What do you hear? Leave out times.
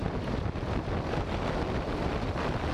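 Go-kart engine running at speed, heard through an onboard camera, under heavy wind buffeting on the microphone.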